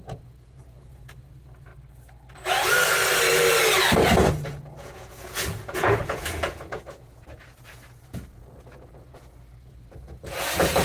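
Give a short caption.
Cordless drill driving screws into scrap tongue-and-groove floorboard.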